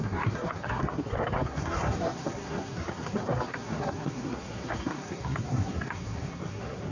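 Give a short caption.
Wind buffeting the microphone of a motorcycle riding at about 50 km/h, over the steady noise of its engine and tyres on the road.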